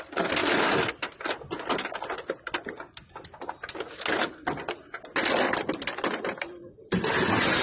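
Car side-window glass being broken, cracking and crumbling in several bursts of noise, the loudest about seven seconds in, over people talking.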